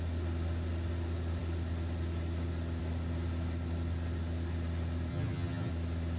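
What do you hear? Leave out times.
Van's RV-7 light aircraft's piston engine and propeller droning steadily in flight, heard from inside the cockpit.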